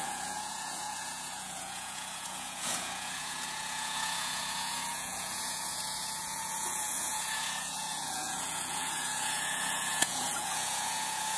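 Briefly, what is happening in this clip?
Small engine of a walk-behind grass mower with a chain-flail shredder, running steadily under load as it cuts and shreds tall grass, its pitch wavering slightly.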